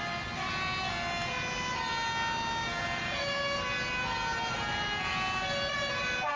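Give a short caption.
Truck air horns blaring at several different pitches, overlapping over a low rumble.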